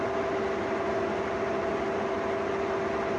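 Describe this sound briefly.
Bullard Cutmaster 42 vertical turret lathe running under power: a steady mechanical hum of its drive and gearing, with two steady whining tones held throughout.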